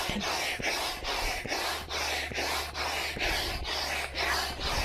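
Hand air pump inflating the air tubes of an inflatable caravan awning. It gives a steady rhythm of rushing air, about three strokes a second, as the tubes are topped up to bicycle-tyre hardness.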